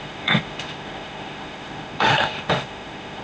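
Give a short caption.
Metal ladle clinking and knocking against a stainless steel soup pot while lifting meat out of the broth: a handful of sharp, irregular clinks.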